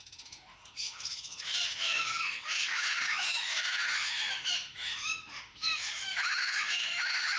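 Parrot giving loud, harsh screeching calls in long raspy runs, starting about half a second in, easing briefly around four and a half seconds in, then resuming.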